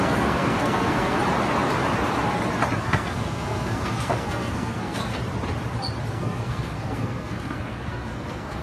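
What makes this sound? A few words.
vehicle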